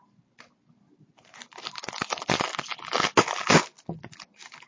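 Foil wrapper of a 2015 Prestige football card pack being torn open and crinkled by hand. The crinkling starts about one and a half seconds in, runs thick for a couple of seconds, then trails off into a few more crackles.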